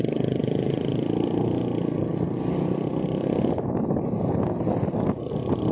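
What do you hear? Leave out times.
Motorcycle engine running steadily with road noise while riding, heard from the rider's seat.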